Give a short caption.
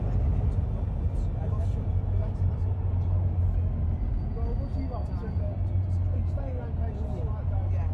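Volvo B9TL double-decker bus's six-cylinder diesel heard from inside the upper deck.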